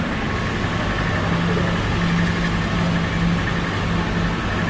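Steady low machine hum, with a constant pitch and an even background noise.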